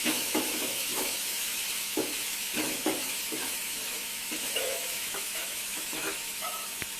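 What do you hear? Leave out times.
Onions, tomatoes and spices sizzling in a nonstick kadai as a slotted wooden spatula stirs them, scraping and tapping against the pan in short, irregular strokes over a steady frying hiss. The spice powders have just gone in and are being fried into the masala.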